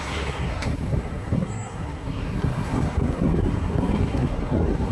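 Wind buffeting the microphone of a moving motorcycle, mixed with road and engine noise as an irregular low rumble.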